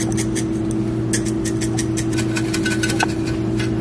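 A quick, irregular run of light clicks and small clinks, several a second, with one brighter clink about three seconds in, over a steady low hum.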